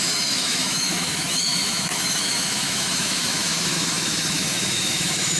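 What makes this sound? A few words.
vehicle engine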